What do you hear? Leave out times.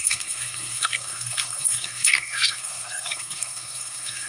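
Pan of chicken and chayote broth simmering with small pops and drips.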